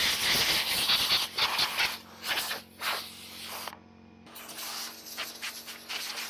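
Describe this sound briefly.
Compressed air from a blow gun blasting dust and debris off a chainsaw.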